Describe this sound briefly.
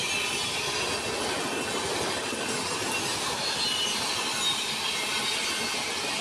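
Express train accelerating away along the main line, its coaches rolling past on the rails with thin, high wheel squeals over the running noise. The noise stays steady.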